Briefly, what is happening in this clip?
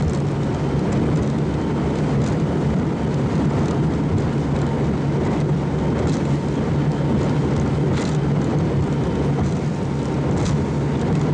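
Boat motor running steadily at speed across choppy water, a constant low drone under loud wind and water rush, with a few short knocks from the hull.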